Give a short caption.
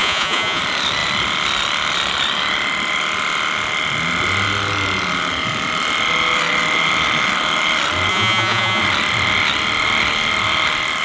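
Small handheld electric tool running steadily as it works on a cow's tail: an even, high motor whine made of several tones.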